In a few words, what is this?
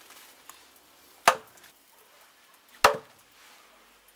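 knife chopping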